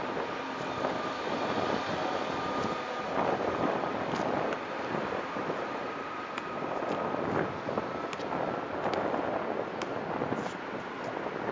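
Steady outdoor noise of traffic and wind buffeting the microphone, with a faint drawn-out whine that rises slightly in pitch and a few light knocks.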